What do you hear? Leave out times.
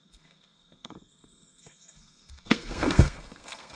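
Baitcasting reel and rod handling.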